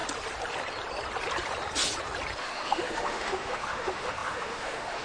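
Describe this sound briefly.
Water trickling and lapping in a steady wash with small splashy ticks.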